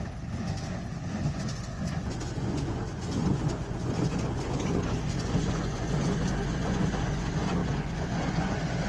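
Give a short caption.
Farm tractor engine running steadily while driving a small square baler that is taking in and packing rice straw.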